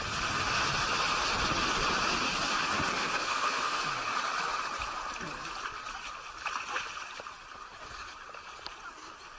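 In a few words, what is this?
water slide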